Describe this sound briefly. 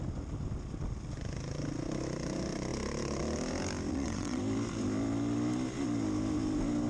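Off-road rally motorcycle's engine heard from on board, the throttle opening and closing again and again, its pitch rising and falling with brief drops as it comes off the gas. Under it, a steady hiss of wind and tyres on loose gravel.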